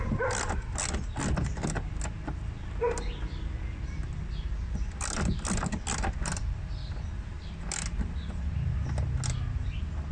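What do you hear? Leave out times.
Irregular metallic clicks and clinks of a hand tool working on fittings in a car's engine bay, coming in clusters of quick taps.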